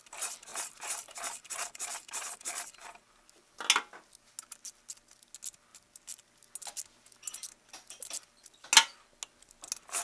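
Hand ratchet clicking rapidly for about three seconds while turning the pinion shaft bolt to rotate a Harley-Davidson twin cam engine over by hand, then two single sharp metal clacks of tool handling about four and nine seconds in.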